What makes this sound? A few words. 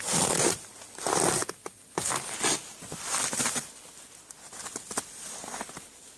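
rustling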